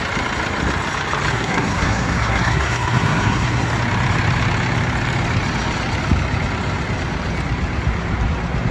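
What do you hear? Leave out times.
Allis-Chalmers 175 tractor's engine running steadily at low speed as the tractor drives by.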